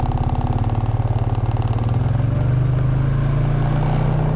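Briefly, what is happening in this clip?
Honda Foreman ATV's single-cylinder engine idling with an even, steady beat.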